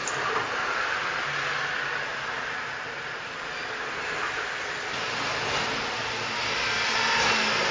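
Motor oil pouring from a quart bottle into the engine's oil filler neck: a steady rushing pour that grows a little louder near the end.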